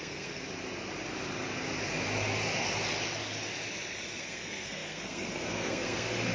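Traffic passing on a wet road: tyres hissing on the wet asphalt under the engine noise of a passing jeepney and motorcycle tricycles. The sound swells about one and a half to two and a half seconds in and again near the end.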